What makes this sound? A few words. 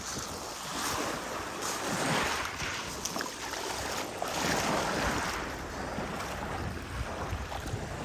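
sea waves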